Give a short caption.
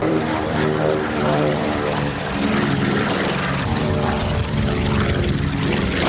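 The radial piston engines of a twin-tailed World War II bomber droning as it flies past.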